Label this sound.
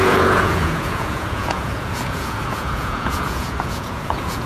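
traffic and footsteps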